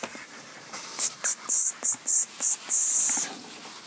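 Whiteboard eraser rubbing across the board: a quick series of about six short hissing strokes back and forth, the last one longer.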